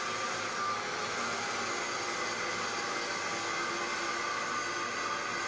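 Angle grinder grinding steel: a steady, loud whine over a rushing hiss that holds at one level throughout.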